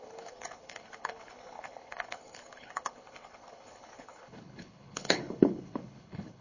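Small hand screwdriver working screws out of a thin metal keyboard back plate: a run of faint clicks and ticks, then two louder knocks about five seconds in as the tool is set down and the plate is handled.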